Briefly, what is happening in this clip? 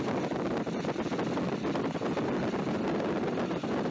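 Cockpit noise of a T-6 Harvard's Pratt & Whitney R-1340 Wasp radial engine and propeller running at taxi power as the aircraft rolls across grass, a loud, steady drone.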